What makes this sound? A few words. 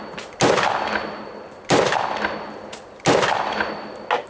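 rifle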